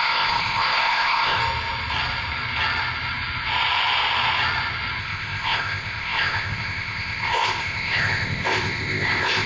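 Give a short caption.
S-gauge American Flyer FlyerChief Polar Express Berkshire locomotive running under power, its onboard sound system playing steam-locomotive sounds.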